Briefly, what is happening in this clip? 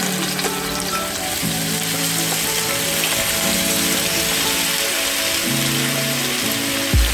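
Chicken thighs sizzling as they fry in hot oil in a nonstick pot.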